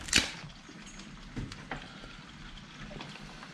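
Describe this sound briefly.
A large cooked lobster's thick tail shell being cracked and pulled apart by hand.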